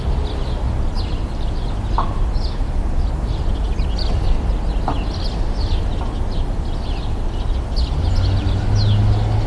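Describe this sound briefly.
Outdoor ambience of many small birds chirping over a steady low rumble.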